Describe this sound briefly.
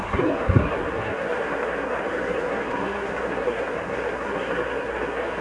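A train passing close along the platform.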